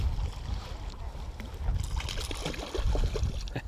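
Small northern pike splashing at the surface as it is reeled in on a lure, with several short splashes in the second half, over a low rumble.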